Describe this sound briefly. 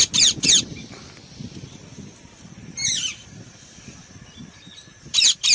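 Indian ringneck parakeets calling.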